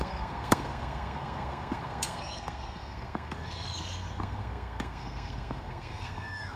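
Tennis rally: a sharp racket-on-ball hit about half a second in, then fainter hits and bounces, over a steady low outdoor rumble. Birds chirp in between, with a short call near the end.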